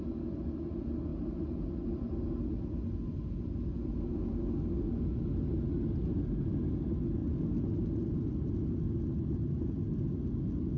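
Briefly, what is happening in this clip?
Boeing 737-700 jet engine noise heard inside the passenger cabin.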